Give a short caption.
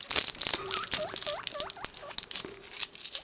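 Guinea pigs in their cage.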